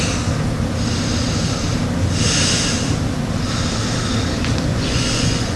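A man breathing: about five faint, noisy breaths, each under a second long and spaced a little over a second apart.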